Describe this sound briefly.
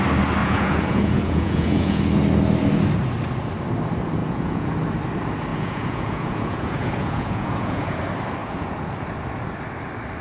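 Road traffic.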